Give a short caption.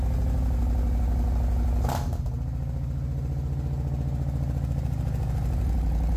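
Harley-Davidson Road Glide's Milwaukee-Eight V-twin being started for the first time after its fuel filter was replaced.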